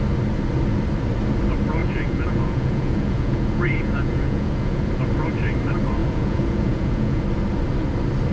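Steady cockpit noise of a Gulfstream G650 on final approach: airflow and engine noise with a constant low hum, unchanging in loudness. A few brief, faint voice sounds come through it.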